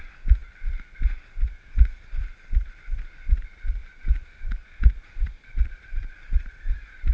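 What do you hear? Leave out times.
Running footsteps.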